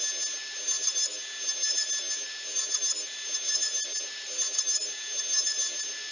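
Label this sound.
CNC router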